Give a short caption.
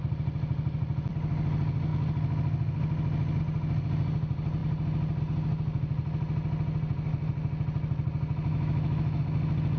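Air-cooled motorcycle engine idling steadily, with no revving.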